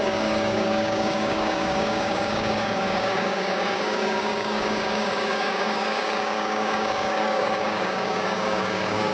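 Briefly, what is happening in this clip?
Unmanned remote-controlled crop-spraying helicopter in flight: its small engine and rotor make a steady drone whose pitch drifts up and down as it manoeuvres.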